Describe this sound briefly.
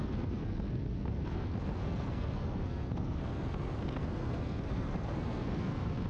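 Wind rushing hard over the microphone on the deck of a bass boat running across the lake at speed, with the boat's running noise underneath. The noise is loud and steady, with no let-up.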